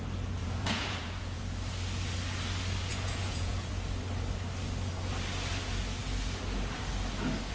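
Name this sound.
fish scaler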